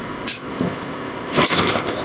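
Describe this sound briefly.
Male degu giving its alarm call.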